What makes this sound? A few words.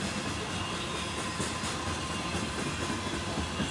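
freight train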